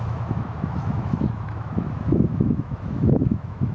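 Footsteps through long dry grass: a run of soft thuds and swishes, loudest in two bunches in the second half, over a steady low hum of distant traffic.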